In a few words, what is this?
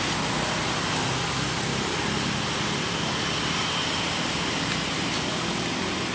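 ambience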